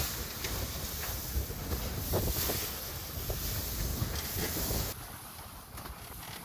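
Wind buffeting the microphone over the rush and slap of choppy sea against a sailing catamaran's hulls. The wind noise eases suddenly about four and a half seconds in.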